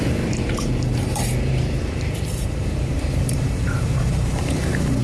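A few light metallic clicks and taps as tools and wire are handled, over a steady low background hum.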